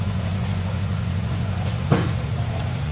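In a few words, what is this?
monkey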